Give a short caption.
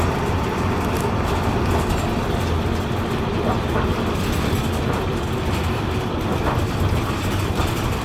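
Leyland Atlantean double-decker's rear-mounted Leyland O.680 diesel engine heard from the back seat, pulling the bus with a steady hum and whine.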